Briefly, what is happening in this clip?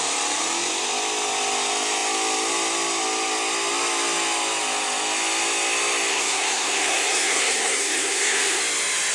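Mini-unlimited pulling tractor's supercharged engine running flat out through a pull, a loud steady howl with its pitch wavering slightly.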